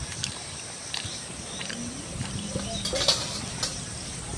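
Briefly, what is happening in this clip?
Outdoor rural ambience with scattered short bird chirps over a steady faint high-pitched whine and a low rumble.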